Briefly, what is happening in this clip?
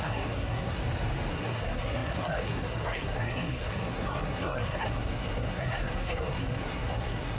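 Steady low rumble of road and engine noise inside a moving car's cabin, with a woman talking over it.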